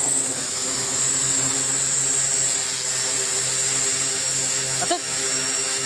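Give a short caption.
The electric motors and propellers of a large eight-rotor octacopter (OFM GQuad-8) spin up with a rising whine.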